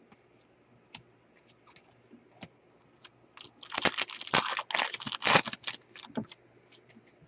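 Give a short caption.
Sharp light clicks of trading cards being flipped through.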